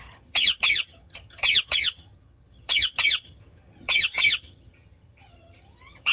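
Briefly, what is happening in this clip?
Indian ringneck parakeet calling.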